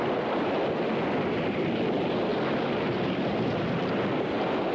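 Steady rushing roar of surf breaking on the shore, an even wash of noise with no single wave standing out.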